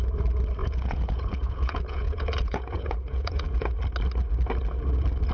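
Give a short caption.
Mountain bike ridden over a rocky dirt singletrack, heard from a GoPro on the bike: a steady low rumble of wind on the microphone, with tyre noise on the dirt and many sharp rattles and knocks as the bike hits rocks.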